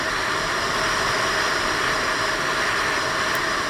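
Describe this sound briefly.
Piaggio Beverly 500 maxi-scooter cruising at a steady road speed, heard from a helmet-mounted camera. A steady rush of wind and road noise, with the even drone of its single-cylinder engine underneath.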